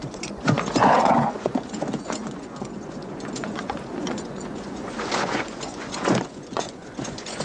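Horses walking, their hooves clip-clopping in an uneven, unhurried rhythm.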